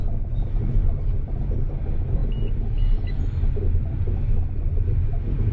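Steady low rumble of a car driving through city streets, heard from inside the vehicle, with two short high beeps about two and a half and three seconds in.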